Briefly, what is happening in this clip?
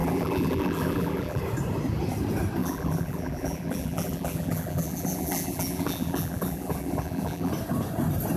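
CSX freight train's steel-coil cars and gondola cars rolling past: a loud, steady rumble of steel wheels on rail.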